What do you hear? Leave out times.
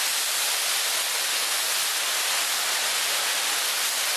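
Steady rushing of a small mountain-stream waterfall.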